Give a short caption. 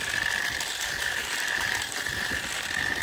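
Small battery toy remote-control car running: its little electric motor and gear train give a steady buzzing whir with gear rattle.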